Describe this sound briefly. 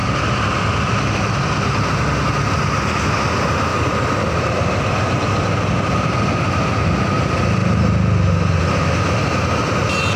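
Vehicle engines and road noise while riding close behind a Mercedes-Benz intercity coach, with a steady whine.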